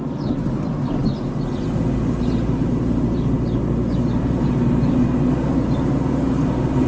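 Steady low hum and rumble of a car driving slowly along a road, with a bird chirping in short repeated notes during the first half.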